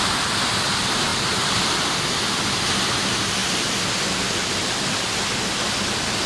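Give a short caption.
A tall waterfall pouring down a steep rock face: a steady, even rush of falling water.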